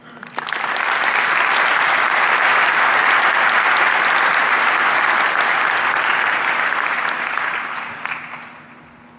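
Conference audience applauding at the end of a keynote talk: a dense patter of many hands clapping that swells up about half a second in, holds steady, and dies away over the last couple of seconds.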